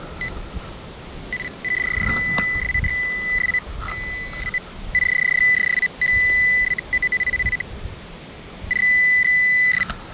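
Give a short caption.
Handheld metal-detecting pinpointer beeping in a single high tone as it is pushed into a clod of dug soil: sometimes held steady, sometimes pulsing fast, and switching on and off as it finds and loses a buried coin. Soft knocks of soil being handled come in between the beeps.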